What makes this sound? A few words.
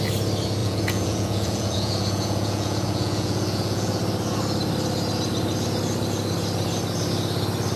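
motor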